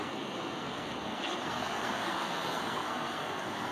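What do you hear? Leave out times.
Steady wash of ocean surf breaking on a rocky shore, with a few faint, short high calls that rise or fall in pitch.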